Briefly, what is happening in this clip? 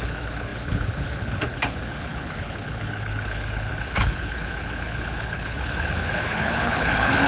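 JCB 85Z-2 midi excavator's diesel engine running steadily at idle.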